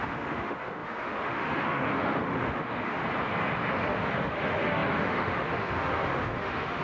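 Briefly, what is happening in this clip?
Jet airliner passing close on its landing approach.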